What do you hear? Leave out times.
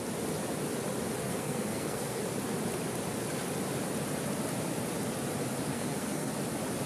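Steady rush of flowing river water, an even noise with no breaks.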